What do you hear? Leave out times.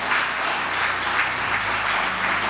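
A congregation clapping and applauding steadily.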